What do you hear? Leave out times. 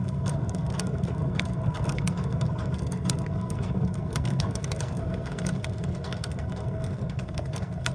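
Wood fire crackling inside a small steel camping rocket stove: a faint, irregular run of small snaps and pops.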